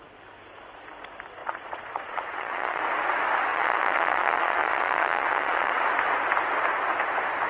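Arena crowd applauding: a few scattered claps about one and a half seconds in, swelling into steady, loud applause about a second later.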